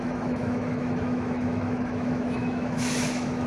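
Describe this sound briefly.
A steady mechanical drone with a constant low hum.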